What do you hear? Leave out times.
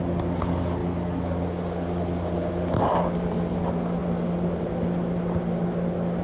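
Steady electrical hum of running reef-aquarium equipment (pumps and protein skimmer), a low even drone with no change in pitch.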